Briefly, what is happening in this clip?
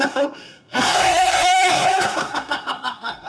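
A man laughing in quick bursts.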